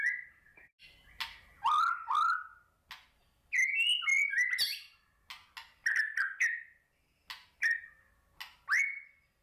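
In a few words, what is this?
shama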